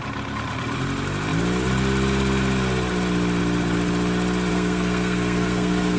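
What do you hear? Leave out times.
Kawasaki Z1000R2's air-cooled inline-four engine idling hot.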